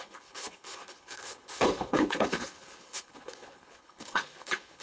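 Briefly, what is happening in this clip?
Axe chopping firewood on a wooden chopping block.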